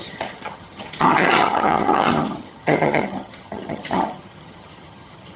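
A few short bursts of rustling and scraping as craft materials are handled and moved about on a countertop.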